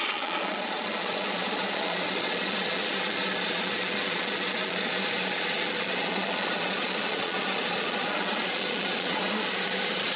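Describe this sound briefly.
Becker vacuum pump feeding a CNC router's vacuum hold-down table, running steadily with a low hum under a rush of air.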